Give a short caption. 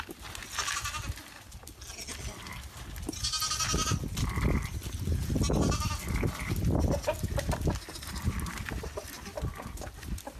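Zwartbles sheep and lambs bleating: several separate quavering calls.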